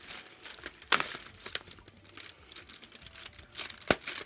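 Cardboard advent calendar door being picked at and pulled open, with crinkling and crackling of cardboard. Two sharper cracks stand out, about a second in and near the end.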